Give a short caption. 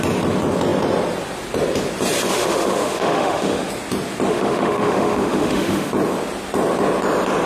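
Quick, rapid tapping of a wooden hammer handle's butt end on terracotta floor tiles, bedding them into wet mortar.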